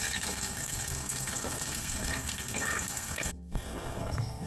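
Squash and egg omelette sizzling as it fries in oil in a pan, with a metal spoon scraping and tapping against the pan. The sizzle cuts off suddenly about three and a half seconds in and is replaced by a louder, different sound that slowly fades.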